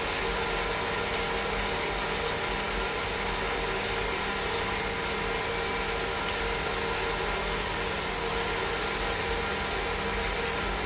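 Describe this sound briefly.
Salmon steak and green beans frying in a pan on an induction cooker: a steady sizzle over the cooker's steady fan hum.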